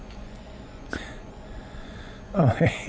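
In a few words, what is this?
laughter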